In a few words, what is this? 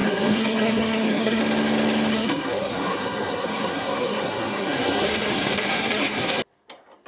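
milling machine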